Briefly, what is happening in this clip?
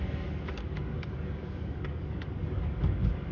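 Car running along a road, heard from inside the cabin as a steady low rumble.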